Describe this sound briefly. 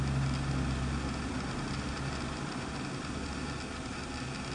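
A low, steady mechanical hum over a faint hiss.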